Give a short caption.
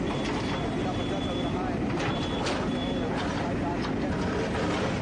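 JCB backhoe loader's diesel engine running as its arm and bucket break up rubble, with several sharp cracks and crunches of debris.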